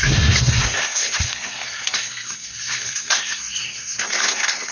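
Footsteps crunching on dry leaves and a dirt track: a run of irregular crackles and crunches over a steady high hiss, with a low rumble in the first second.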